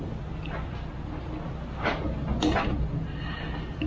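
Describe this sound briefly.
Pliers pulling a cotter pin out of a castellated rear axle nut: scattered sharp metal clicks and taps.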